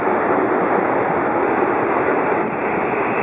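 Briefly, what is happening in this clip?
JR East 205 series electric train pulling into the platform.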